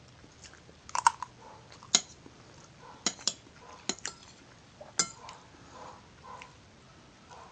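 A metal spoon and fork clinking and scraping against a ceramic plate of rice and scrambled eggs: a string of sharp clinks, the loudest just over half a second in and again about one and a half seconds in, with softer scrapes between.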